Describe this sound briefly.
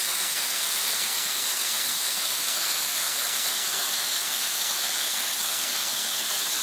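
Waterfall pouring into a pool: a steady, unbroken rush of water with a strong hiss.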